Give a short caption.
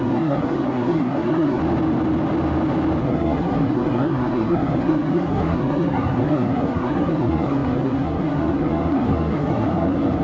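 Steady drone of a Boeing 737's jet engine and rushing air, heard inside the cabin from a window seat beside the engine, with a low hum holding one pitch throughout.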